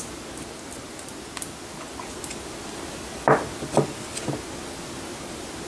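Small hard-plastic clicks and taps from clear nail tips and a gel bottle being handled: a few faint ticks, then one sharp tap a little before three and a half seconds in, followed by two softer taps about half a second apart.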